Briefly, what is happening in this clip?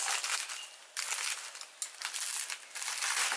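Aluminium foil crinkling in several bursts as a foil packet is pulled open and folded back by hand.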